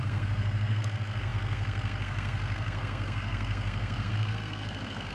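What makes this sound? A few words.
truck engine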